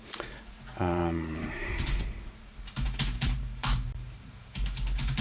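Computer keyboard keys being typed in scattered clicks and short runs, with a quick run of keystrokes in the middle.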